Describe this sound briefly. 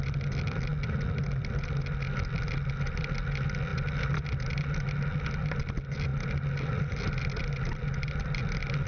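A motor vehicle's engine drones steadily at an even cruising speed, with a constant rush of road and air noise that neither rises nor falls.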